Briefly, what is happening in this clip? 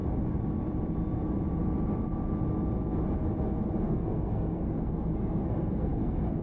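JR 313 series electric train running, heard from inside motor car MoHa 313-9: steady wheel and rolling noise with the faint whine of its Toshiba IGBT inverter and traction motors. The whine rises slowly in pitch, a sign of the train gaining speed under power.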